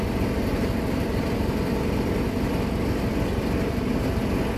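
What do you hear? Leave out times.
An engine running steadily at idle, a low, even drone that does not change.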